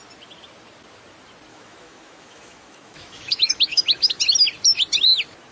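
European goldfinch singing: a few faint chirps, then about halfway through a loud, quick phrase of rapid high notes that slide up and down, lasting a little over two seconds, over a faint steady hiss.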